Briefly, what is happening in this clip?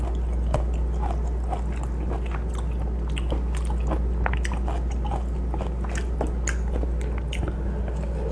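Close-miked chewing of juicy watermelon chunks from a bowl of watermelon hwachae: wet crunches and mouth clicks, bite after bite, over a steady low hum.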